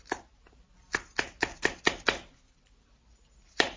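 Kitchen knife chopping at the hard black outer casing of a small 400 V film capacitor, chipping it off piece by piece. There are two sharp knocks, then a quick run of about six at roughly four a second, and after a pause more strikes near the end.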